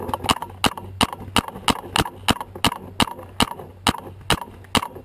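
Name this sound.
paintball marker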